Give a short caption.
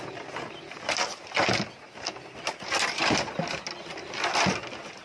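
Split bamboo strips rustling, scraping and creaking in irregular bursts as they are bent over and woven into a basket's rim.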